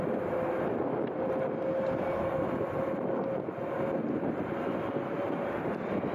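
Boeing 717 jet engines at taxi power, a steady rush with a faint held hum, with wind buffeting the microphone.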